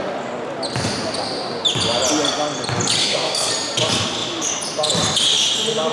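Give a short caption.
Basketball game sounds in a gym: the ball bouncing on the hardwood floor, sneakers squeaking and players calling out, all echoing in the large hall.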